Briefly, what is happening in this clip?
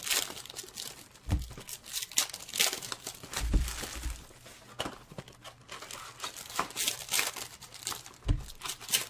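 Panini Prizm trading-card packs being torn open by hand.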